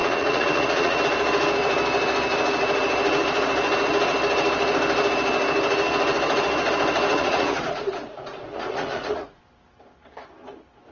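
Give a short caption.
Electric household sewing machine running steadily as it stitches through a woven fabric panel.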